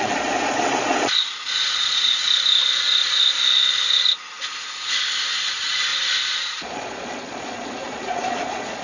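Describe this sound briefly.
Metal lathe facing an aluminium casting with a large nose-radius tool.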